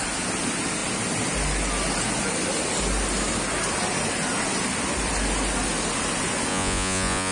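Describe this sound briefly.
Steady rushing of a waterfall and its river, with low rumbles coming and going underneath.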